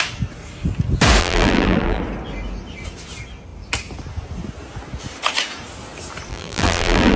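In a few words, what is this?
gunshot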